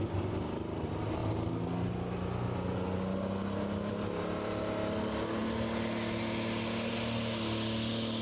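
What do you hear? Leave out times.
Super/Pro Stock pulling tractor's turbocharged engine running unevenly at the line.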